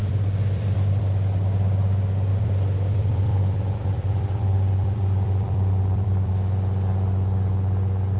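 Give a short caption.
A motor running steadily with a strong low hum.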